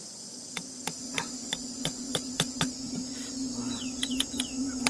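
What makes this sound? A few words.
hatchet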